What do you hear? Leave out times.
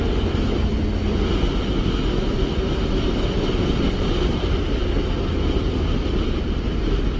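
Motorcycle riding fast, heard from a camera on the bike.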